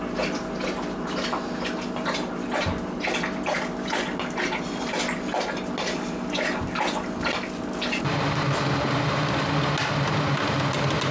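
A dog lapping water from a bowl: a quick, even run of wet laps, about three a second. Nearly eight and a half seconds in, this gives way to a steady low hum with a few scattered clicks.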